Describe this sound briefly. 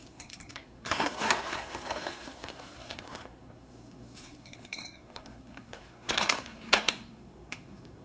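Plastic snack bag of wonton strips crinkling as it is handled and reached into. The crinkling comes in bursts.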